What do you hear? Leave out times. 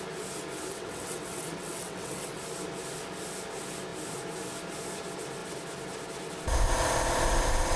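0000 steel wool loaded with paste wax rubbed over a walnut desktop in quick, even back-and-forth strokes, faint.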